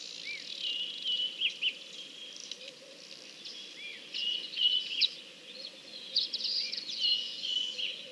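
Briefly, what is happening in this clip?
Several wild birds calling and singing at once: short chirps repeated over and over, with rapid high trills in between.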